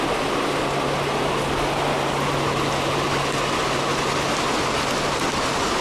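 Rushing trout stream: a steady wash of fast-flowing water over rocks.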